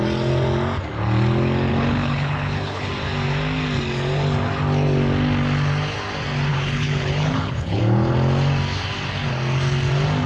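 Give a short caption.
Drag-racing off-road vehicles' engines, a buggy's and an old Ford's, revving and accelerating on a snow track.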